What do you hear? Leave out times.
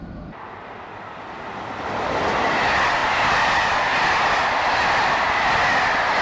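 SNCF BB 26000 electric locomotive hauling a freight train past a platform: a steady hum that swells into a rolling rumble.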